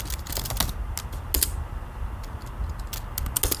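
Typing on a computer keyboard: scattered key clicks at an uneven pace, with a quick run of keystrokes near the end, over a faint low hum.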